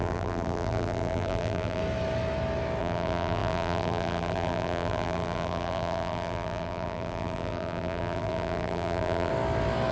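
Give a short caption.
Several gas-powered Stihl backpack leaf blowers and a wheeled walk-behind leaf blower running together at high speed while blowing leaves. The engine drone and air rush hold steady, with small rises and falls in loudness.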